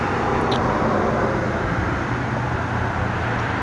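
Steady low background noise: a faint even hum and hiss, with one faint short tick a little under a second in.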